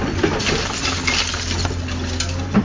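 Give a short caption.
Hyundai 290 crawler excavator's diesel engine running steadily under load.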